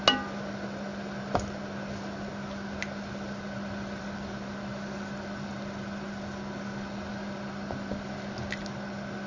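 Wooden spatula stirring and scraping a thin curry sauce in an enamelled cast-iron pot: soft liquid squishing with a few brief knocks against the pot, over a steady low hum.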